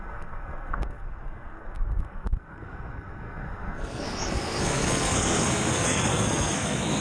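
Whitewater rapids rushing loudly around a kayak, heard close from a camera on the boat. For the first half the roar is muffled, with a few sharp knocks. About halfway through it opens into a loud, even hiss-like rush.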